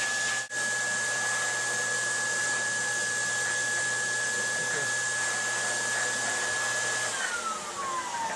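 Pet grooming dryer blowing air with a steady whine. About three-quarters of the way through it is switched off, and the whine falls steadily as the motor spins down.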